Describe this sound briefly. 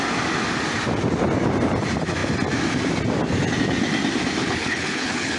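A long freight train of tank wagons rolling past on the rails.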